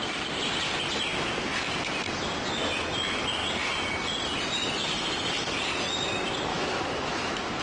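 Woodland ambience: a steady outdoor hiss with faint bird chirps through the middle, and a few light clicks about one and a half seconds in.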